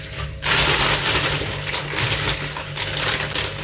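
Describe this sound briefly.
Plastic bag of universal potting soil crinkling and rustling as it is tipped, with soil pouring out of it into a plastic planter.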